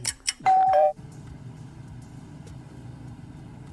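A clock ticking about four times a second, cut short by a loud two-note chime, high then lower, like a doorbell ding-dong. Then a combine harvester's engine runs with a steady low drone.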